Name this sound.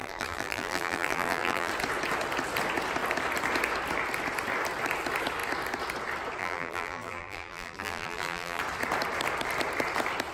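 audience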